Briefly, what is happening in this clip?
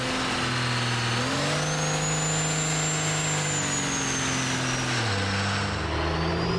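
Cummins diesel engine of a 600 hp V-drive speed boat running hard.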